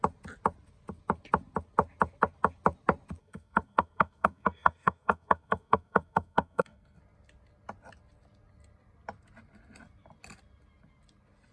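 A cleaver chopping rapidly on a wooden tree-trunk block, mincing a salted paste: a quick, even run of sharp knocks, about four to five a second. The chopping stops about six and a half seconds in, followed by a few light taps.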